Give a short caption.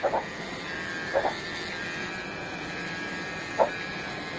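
Small cordless pet clipper buzzing steadily as it trims the fur on a puppy's paw, with four brief louder blips as the blade works through the fur.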